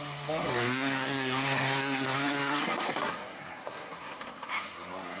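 Diesel pickup truck's engine at full throttle as it launches off the drag-strip start line. It is loudest for about two seconds, gives a few sharp cracks, then fades as the truck runs away down the strip.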